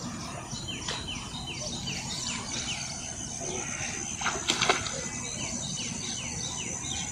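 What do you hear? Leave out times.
Small birds chirping, a rapid run of short high chirps.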